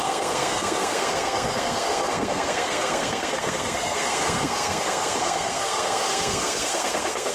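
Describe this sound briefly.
A Class 60 diesel freight locomotive passes with a long train of bogie tank wagons.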